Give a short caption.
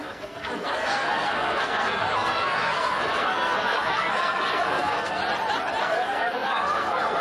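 A crowd of voices laughing and chattering all at once, a steady dense din in which no single speaker stands out.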